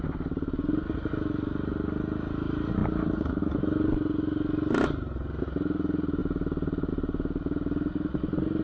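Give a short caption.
Yamaha Raptor 700R ATV's single-cylinder engine running as it rides a rough dirt trail, its pitch rising and falling with the throttle.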